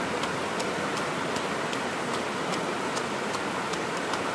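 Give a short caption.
Steady rushing hiss of flowing stream water.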